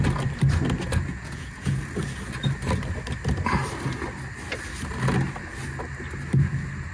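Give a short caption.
Irregular knocks, clicks and rubbing from a rubber air intake hose being worked back onto an engine's throttle body, with a few louder thumps.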